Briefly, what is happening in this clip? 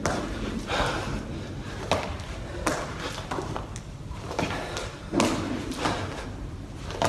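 A person doing full burpees on a hard hall floor.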